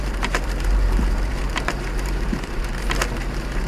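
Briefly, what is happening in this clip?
Car driving on a rain-soaked motorway, heard from inside the cabin: a steady low road rumble with tyre hiss on the wet surface, and irregular sharp ticks of rain striking the windscreen.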